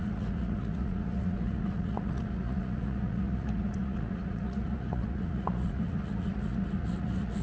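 A steady low hum with a faint higher tone under it, with a few faint soft clicks from a Great Pyrenees puppy chewing a plush toy.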